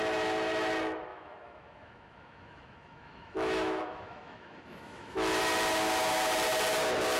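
Norfolk Southern diesel freight locomotive's air horn, several tones at once, sounding the grade-crossing signal: a long blast that ends about a second in, a short blast about three and a half seconds in, and a final long blast from about five and a half seconds in that is still sounding at the end. The train's rumble is heard between the blasts.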